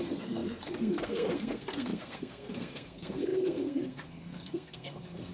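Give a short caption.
Domestic pigeons cooing in a loft of wire-fronted cages, many low warbling coos overlapping.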